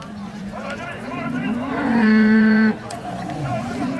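Bull bellowing: a low moo rises in pitch from about one and a half seconds in, then holds a loud, steady note that cuts off abruptly near the three-second mark. Fainter low moos and voices are heard around it.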